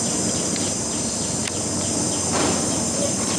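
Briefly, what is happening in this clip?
Insect chorus.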